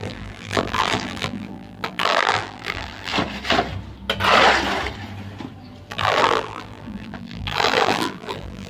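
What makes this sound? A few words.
shovel scraping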